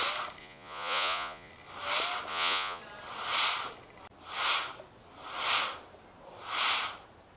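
Floor-standing bicycle pump worked by hand: eight strokes about a second apart, each a loud hiss of air rushing out of the open hose. The first three strokes carry a short rising squeak.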